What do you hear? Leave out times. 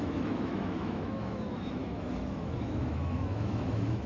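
A pack of BriSCA F1 stock cars racing round a shale oval, their big V8 engines running hard together.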